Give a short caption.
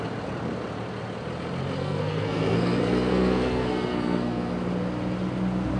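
Road traffic passing close by: cars and SUVs driving past with tyre noise.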